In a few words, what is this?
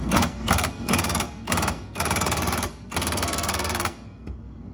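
cordless driver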